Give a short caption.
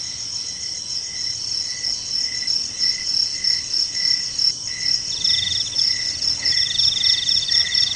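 Insects, crickets among them, calling at dusk.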